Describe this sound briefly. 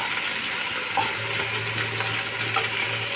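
Chopped okra sizzling steadily in hot mustard oil over a medium flame while being stirred, with a few short scrapes of the wooden spatula against the pan.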